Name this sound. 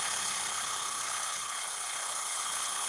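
circular saw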